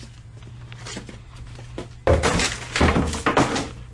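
Small plastic zip bags of LEGO pieces clattering and rustling as they are tipped out of a shipping box and spread on a mat. Faint rustling at first, then a loud burst of rattling from a little past halfway in.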